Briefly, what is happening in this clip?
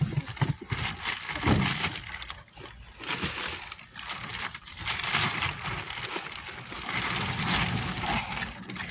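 Thin plastic shopping bags rustling and crinkling as vegetables are handled and packed into them.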